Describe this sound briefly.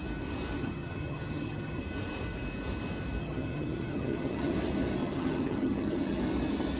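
Union Pacific freight train of autorack car carriers rolling past at a grade crossing.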